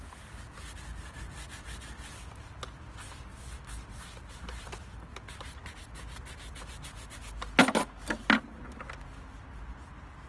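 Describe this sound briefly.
A shoe brush worked in fast back-and-forth strokes over a waxed black leather shoe, buffing the polish: a steady, rapid rubbing and swishing.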